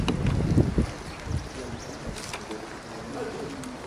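Low, gusty rumble of wind buffeting the microphone for about the first second, then a quieter outdoor background with faint distant voices.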